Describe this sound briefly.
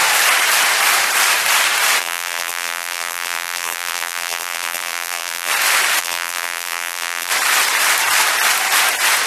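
Large concert audience applauding.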